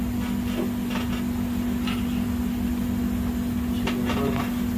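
A steady low hum with a few faint, short clicks and scrapes about half a second, one, two and four seconds in.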